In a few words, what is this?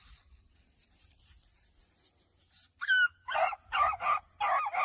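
dog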